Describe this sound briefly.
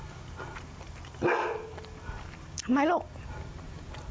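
A dog barking.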